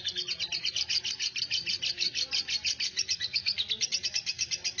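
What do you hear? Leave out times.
Fischer's lovebird singing its long ngekek: an unbroken, very fast, high chattering trill that dips briefly a few times. It is sung in the stuttering style Indonesian keepers call "konslet".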